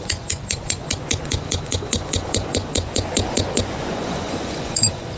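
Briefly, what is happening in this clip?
Hammer driving a tent peg into the ground.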